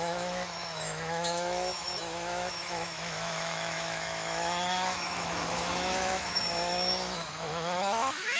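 Small two-stroke engine of an Echo PAS-2620 power head spinning a brush-cutter blade through brush, its speed rising and falling unevenly as the blade bites. Near the end the revs climb sharply.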